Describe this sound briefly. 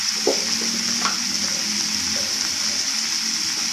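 Chopped capsicum, onion and tomato sizzling steadily in hot oil in a kadai.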